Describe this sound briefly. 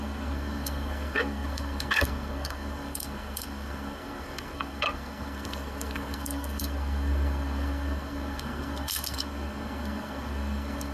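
Scattered sharp clicks and taps of a plastic utility knife and its blade being handled on a workbench, a few of them louder, over a steady low hum.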